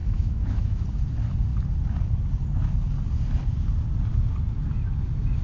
Spring Island, SC, USA
horse eating hay